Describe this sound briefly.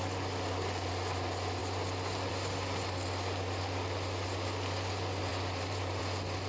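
Prinoth AHWI Raptor 800 tracked forestry mulcher running, its diesel and spinning mulcher drum making a loud steady drone with a deep hum as the head chews through brush and wood debris.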